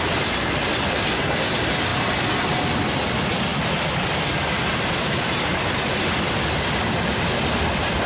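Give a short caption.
A long freight train's wagons rolling steadily past, their steel wheels clattering over the rail joints, with a faint high squeal of wheel on rail.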